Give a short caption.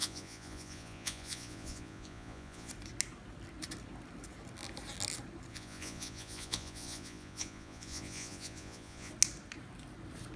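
Origami paper being folded and creased by hand.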